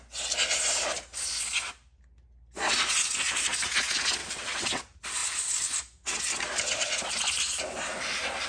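Compressed air blown in bursts into the dusty insides of a reel-to-reel tape deck, a hiss that comes and goes. A few short blasts come first, then longer ones of two or three seconds each, with the last stopping just before the end.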